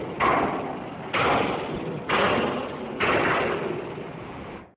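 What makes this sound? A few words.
impacts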